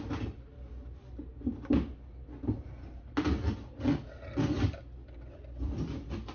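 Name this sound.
knocking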